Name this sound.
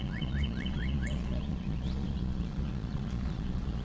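bird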